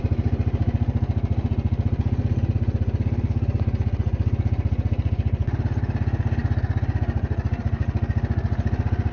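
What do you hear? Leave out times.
Yamaha TerraPro ATV engine running steadily while the quad is ridden along a dirt track, heard from the rider's seat.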